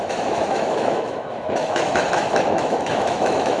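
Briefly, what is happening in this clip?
Paintball markers firing in many quick, irregular pops, with paintballs smacking into inflatable bunkers, over a steady background rush of noise.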